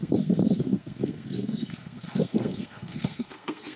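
Stabij dogs playing: low, rough growling noises and scuffling on brick paving, densest in the first second, then scattered short thuds.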